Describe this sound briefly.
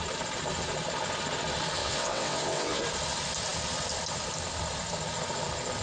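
Round farsi puris deep-frying in hot oil in a metal kadai.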